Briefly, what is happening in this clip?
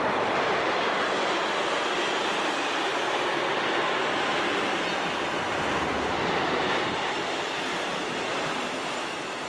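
Freight train of hopper and tank wagons rolling past.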